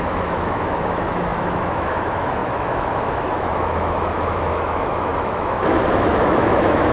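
Steady outdoor background rumble with a low hum, getting a little louder about six seconds in, where a faint steady tone joins it.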